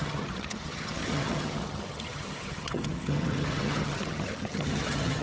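Waves washing on the shore with wind on the microphone, a steady rushing noise, with a few sharp clicks about half a second in, around two and a half seconds in and near the end.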